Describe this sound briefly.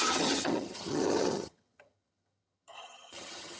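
Large-format ceramic tile scraping and rubbing as it is slid across a wet saw's metal sliding table, in several loud irregular scrapes. After a short gap, the wet saw runs with a steady hiss.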